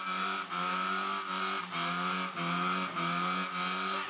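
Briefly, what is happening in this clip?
Small car engine held at high revs during a tyre-smoking burnout, the revs wavering up and down with the spinning tyres.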